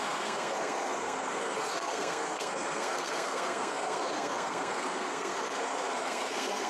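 Steady outdoor background noise with a thin, slightly wavering high drone of insects. A few faint clicks sound through it, and a brief louder sound comes near the end.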